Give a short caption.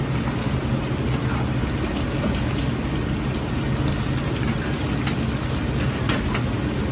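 Chicken drumsticks deep-frying in a wok full of hot oil: a steady, rain-like bubbling sizzle with scattered small pops, over a steady low hum.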